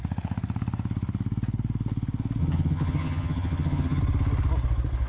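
Motorcycle engine running with a steady, rapid pulsing beat as the bike climbs a rocky dirt track. About three seconds in, it becomes louder and deeper.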